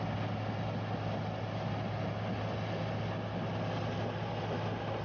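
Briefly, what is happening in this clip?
Diesel engine of an International Harvester TD40-B crawler bulldozer running steadily under load as it tracks through a shallow river and pushes gravel with its blade. A constant low hum carries through.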